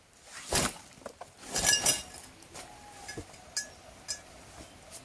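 Rummaging through a backpack: two louder rustles and knocks of gear in the first two seconds, then a few light, ringing clinks of small hard items.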